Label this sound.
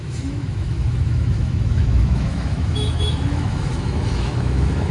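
motor vehicle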